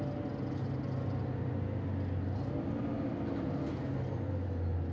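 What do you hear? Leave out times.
Single-deck bus heard from a passenger seat in the saloon, its engine pulling through gear changes.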